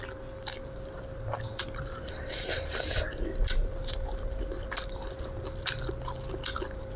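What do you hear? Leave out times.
Close-up chewing and biting of crunchy raw vegetables.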